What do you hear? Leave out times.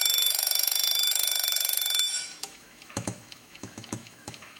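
Freshly serviced vintage Kienzle mechanical alarm clock ticking.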